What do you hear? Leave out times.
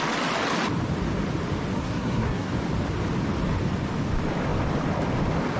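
Shallow stream rushing over rocks in small cascades, a steady rush of water.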